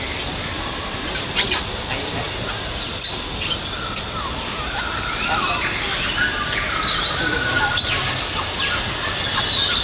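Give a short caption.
Baby macaque screaming in distress.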